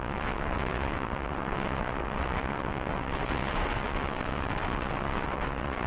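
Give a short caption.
Wind buffeting the microphone while cycling: a loud, steady rushing with a deep rumble underneath.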